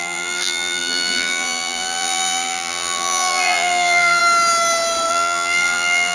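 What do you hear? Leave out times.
The 2826 2700 kV brushless motor and 5x5 propeller of a foam RC model jet running at high throttle in flight.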